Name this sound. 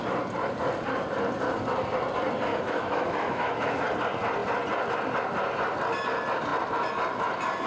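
model train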